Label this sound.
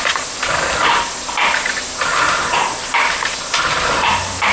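sewer camera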